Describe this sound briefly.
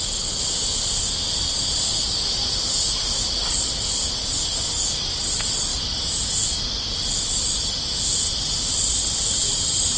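Steady shrill chorus of cicadas.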